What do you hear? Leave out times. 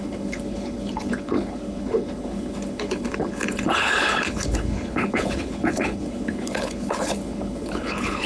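A man chewing food close to the microphone, with scattered small clicks and a steady low hum underneath.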